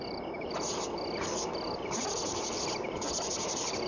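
Crickets chirping: short, evenly spaced high chirps about twice a second, with longer, louder rasping insect calls coming and going among them.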